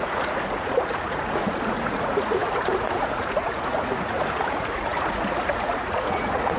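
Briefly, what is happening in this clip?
Small stream flowing steadily, an even rush of water.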